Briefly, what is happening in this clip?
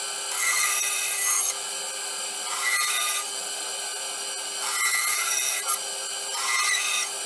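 Benchtop band saw running steadily, with six louder stretches as the blade cuts into a wooden plate.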